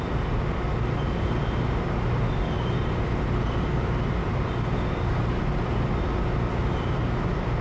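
Steady low background rumble of the shop, even throughout with no distinct knocks or clicks.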